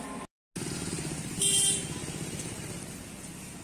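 Busy street traffic with a motorcycle engine running close by, its rapid pulsing the loudest sound. A short horn beep comes about one and a half seconds in. The sound cuts out for a moment near the start.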